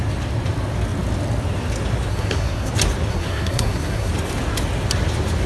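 Steady low rumble with about half a dozen light metallic clicks and taps from the hoist chains and engine parts, as a chain-slung diesel engine is lowered into the engine bay and guided by gloved hands.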